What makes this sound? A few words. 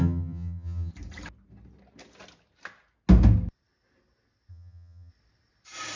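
water tap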